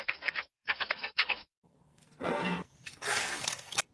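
Household objects being handled. Quick clattering clicks for about a second and a half, then, after a short pause, two spells of scraping and rustling.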